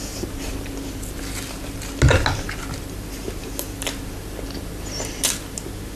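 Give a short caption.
A person eating close to the microphone: chewing and soft wet mouth sounds as rice and curry are eaten by hand and curd by spoon. A few sharp clicks break in.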